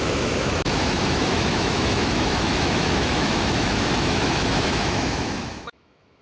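Waterfall and rushing white-water rapids, a loud, steady roar of water. It cuts off abruptly about six seconds in, leaving near silence.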